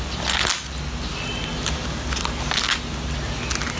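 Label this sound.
binder pages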